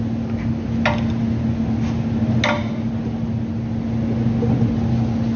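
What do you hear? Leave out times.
Metal hand tool working on a car's underbody: light clicks.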